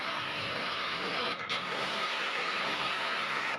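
High-pressure water jet hissing from a pressure-washer gun, fed by an AR (Annovi Reverberi) XW2115 pump rated 200 bar and 21 litres a minute and driven by a 7.5 HP motor, with a faint steady whine under the spray. The sound cuts out very briefly twice, about a second in and near the end.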